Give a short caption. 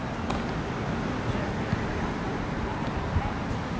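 Outdoor ballfield ambience: a steady low background rumble with faint distant voices of players and onlookers, and a few faint knocks.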